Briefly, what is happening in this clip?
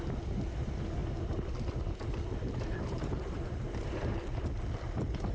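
Wind buffeting the bike-mounted camera's microphone on a fast mountain-bike descent, over the rumble of knobby tyres on a dry dirt trail. The Trek Remedy 8 full-suspension bike keeps up a clatter of clicks and knocks over the bumps.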